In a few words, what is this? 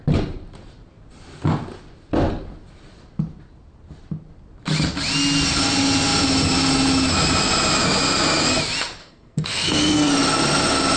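cordless drill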